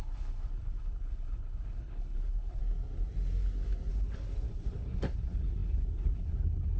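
Car driving at road speed: a steady low rumble of road and engine noise, with one sharp click about five seconds in.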